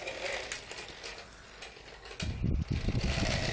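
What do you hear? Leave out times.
Plastic toy garbage truck being worked by hand, its bin-tipping mechanism clicking and rattling.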